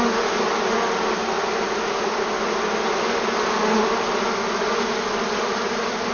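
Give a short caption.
Swarm of honeybees buzzing, a steady hum of many bees.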